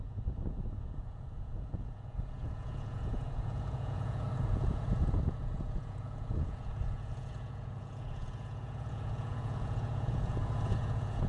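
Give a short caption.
A tractor engine runs steadily at a low, even speed, with wind buffeting the microphone in rough gusts throughout.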